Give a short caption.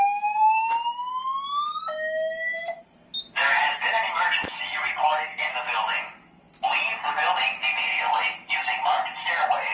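Fire alarm voice evacuation system playing an EST-style message through speaker-strobes: a slow whoop tone sweeping up in pitch, a recorded voice announcement that is a little staticky.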